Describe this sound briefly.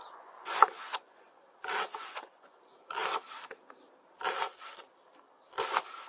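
Kitchen knife slicing through a halved white onion on a wooden cutting board.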